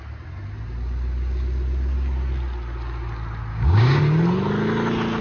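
2014 Chevy Camaro SS 6.2 L V8 with an X-pipe, resonator delete and Flowmaster Flow FX mufflers, running at a low steady idle. About three and a half seconds in, the throttle opens hard and the exhaust gets suddenly louder, revs climbing quickly as the car accelerates away.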